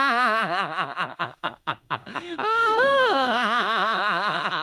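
A person laughing in a quick run of rising-and-falling 'ha' sounds, which break into short choppy bits partway through and then pick up again.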